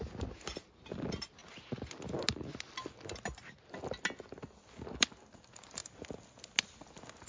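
Footsteps crunching in snow, then sharp metallic clinks as the lid of a cast iron Dutch oven hanging from a tripod chain is gripped and lifted off, a few clinks in the second half.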